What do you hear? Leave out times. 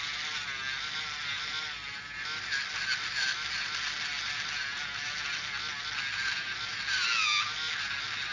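Podiatry rotary nail drill grinding a thick fungal toenail with a burr: a high buzzing whine that wavers in pitch as the burr bites into the nail.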